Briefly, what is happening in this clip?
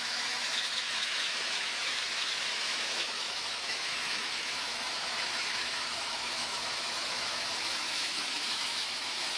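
Lionel and Marx O-gauge toy trains running on three-rail tinplate track: a steady, even running noise of their motors and wheels on the metal rails.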